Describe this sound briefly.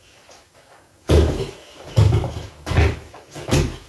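A small child's feet and hands thumping as he jumps, lands and scrambles over a carpeted floor, a leather ottoman and a sofa: about seven separate thumps.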